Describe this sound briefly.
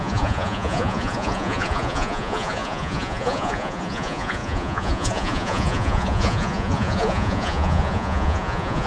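Shallow trout-stream current flowing steadily, a continuous rushing of water, with a few faint small ticks.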